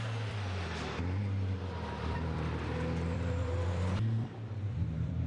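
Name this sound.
truck engine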